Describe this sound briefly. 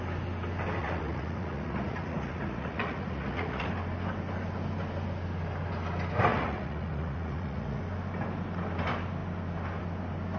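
Excavator's diesel engine running steadily as a low drone, with irregular sharp knocks and clatter of rock as it clears the roadside.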